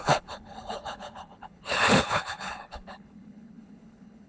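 A person gasping in short, breathy bursts, the loudest gasp about two seconds in.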